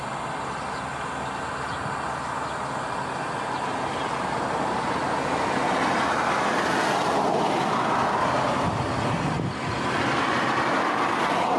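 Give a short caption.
Diesel vehicle engines running.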